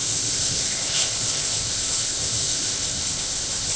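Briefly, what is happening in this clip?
Steady hiss from a spray nozzle blowing onto the drill bit of a CNC milling machine while it drills.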